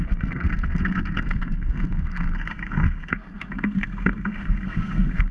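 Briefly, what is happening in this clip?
Mountain bike riding down a dirt forest trail: steady tyre rumble with constant rattling and knocks as the bike jolts over the bumpy ground.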